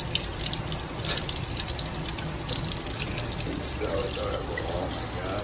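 Kitchen faucet running steadily, its stream splashing over a puppy's body and into a stainless steel sink.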